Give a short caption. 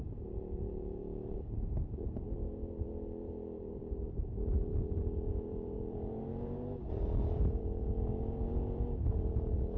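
KTM Super Duke V-twin engine heard onboard as the bike pulls through the gears, its pitch climbing in steps.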